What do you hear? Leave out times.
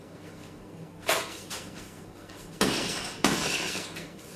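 Boxing gloves punching a heavy bag. The strikes come in quick combinations of two to four sharp smacks.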